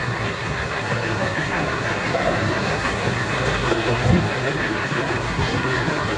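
Kiddie train ride running along its track with a steady rumble and rattle of wheels and cars.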